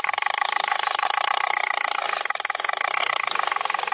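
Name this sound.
RC truck motor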